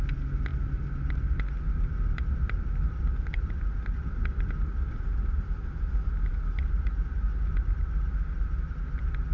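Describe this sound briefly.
Steady low engine and road rumble heard inside the cab of a moving car.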